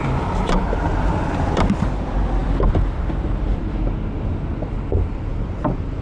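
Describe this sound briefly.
Hand fumbling at the front edge of a Jeep's hood and grille, feeling for the hood latch: scattered sharp clicks and knocks, about seven, over a steady low rumble.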